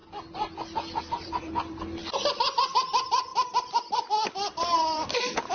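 Baby laughing hard in a rapid string of short pulses, about five a second. The laugh gets louder about two seconds in and ends in a long, rising, high squeal.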